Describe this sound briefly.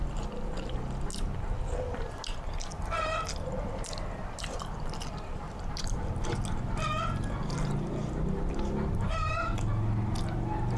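Close mouth sounds of someone eating rice and vegetable stew by hand: chewing with many small wet clicks and smacks.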